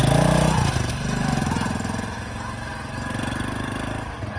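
Motorcycle pulling away under load, its engine note rising twice as it picks up speed, then fading as it rides off.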